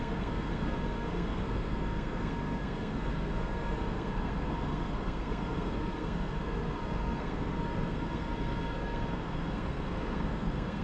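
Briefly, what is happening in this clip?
London Underground Piccadilly line train (1973 stock) standing at a platform, its onboard equipment running with a steady low hum and a thin constant whine.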